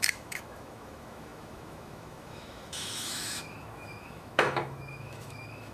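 A cast-iron hand pump part being handled at a bench vise: two light metal clicks, a short scraping hiss about two and a half seconds in, then a heavier metal clunk with a brief ring near the end.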